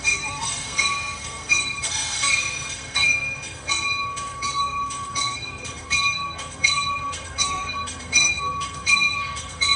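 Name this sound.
train bell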